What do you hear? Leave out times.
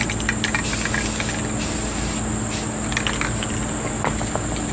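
Insects give a steady high drone throughout, while an aerosol spray-paint can is sprayed in several short hisses that start and stop. There are a few small sharp clicks.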